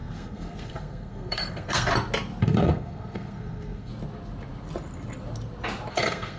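Metal parts of a stripped-down Stihl chainsaw clinking and knocking as they are handled at the clutch, in a few short clusters: a run of clicks and a heavier knock one to two and a half seconds in, and more clinks near the end.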